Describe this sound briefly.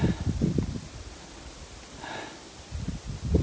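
Wind buffeting the microphone in irregular low gusts, with a few soft breaths.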